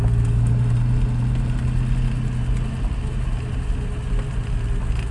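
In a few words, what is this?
car engine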